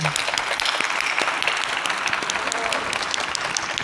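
Audience applauding: a steady patter of many hands clapping, with some louder single claps standing out.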